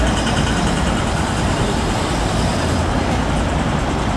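Steady city street traffic: cars moving slowly past at close range, a continuous low engine and tyre rumble.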